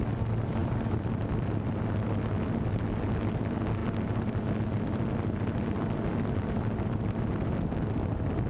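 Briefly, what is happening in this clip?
DJI Phantom quadcopter's propellers running steadily, heard from the camera carried on it, with heavy wind rushing over the microphone.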